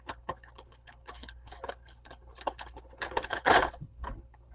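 A plastic bag of French fried onions being handled, its packaging crinkling in a run of irregular small crackles and clicks, with a louder rustle about three and a half seconds in.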